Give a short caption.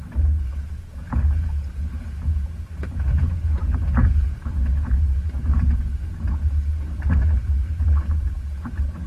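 Westsail 32 sailboat under way, heard from inside its cabin: a low rumble from the hull moving through the sea, with scattered knocks and clicks.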